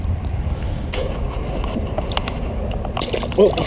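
Wind rumble and handling noise with scattered small clicks, then a sharp splash a little past two and a half seconds in as the bass is dropped back into the water.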